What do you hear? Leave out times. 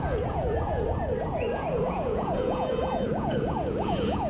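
Emergency vehicle siren in a fast yelp.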